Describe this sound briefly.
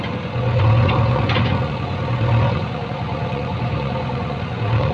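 JCB 3DX backhoe loader's diesel engine running and swelling several times under hydraulic load as the backhoe digs a trench, with scattered knocks and scrapes from the digging arm and bucket in stony soil.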